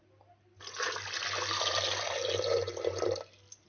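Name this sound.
pouring water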